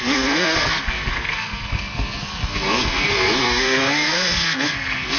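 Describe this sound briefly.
KTM 65SX's 65cc two-stroke single-cylinder engine revving hard under way, heard from the rider's helmet. Its pitch climbs and falls in repeated sweeps.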